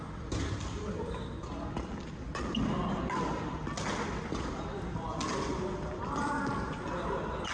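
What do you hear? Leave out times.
Badminton rackets striking a shuttlecock in a doubles rally.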